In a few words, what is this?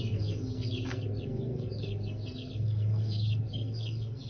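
ambience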